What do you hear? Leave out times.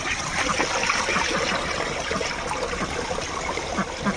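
Ducks quacking in quick runs of calls.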